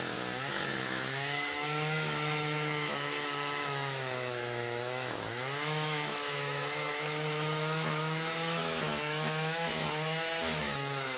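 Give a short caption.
Quad bike engine running under way, its pitch rising as it accelerates and dipping at each gear change.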